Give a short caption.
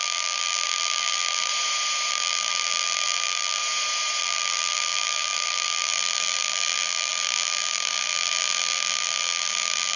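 Abrasive blasting in a sandblast cabinet: a steady hiss of compressed air and grit from the blast nozzle, with a thin steady whistle running under it.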